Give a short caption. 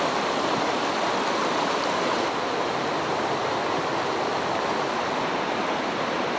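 Small rocky mountain stream flowing.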